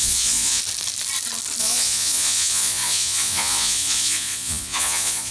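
Plant-based burger patty sizzling and crackling as it fries in oil in a nonstick pan. A metal spatula slides under the patty, adding a few scrapes and knocks against the pan.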